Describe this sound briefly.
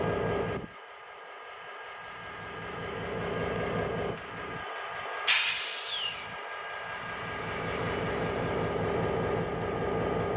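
Diesel-electric locomotive engine running steadily at a standstill with an even, pulsing drone.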